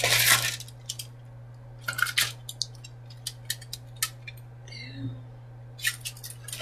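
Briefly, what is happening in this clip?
A styrofoam takeout clamshell and its wrapping being handled and opened. Irregular rustles, crinkles and sharp clicks.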